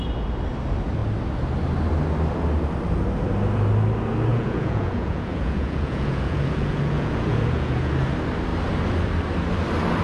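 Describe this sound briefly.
Steady city street traffic: cars running along the road.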